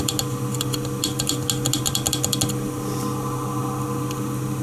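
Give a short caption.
Soldering iron reflowing the solder joints of a throttle body's mass air flow sensor board.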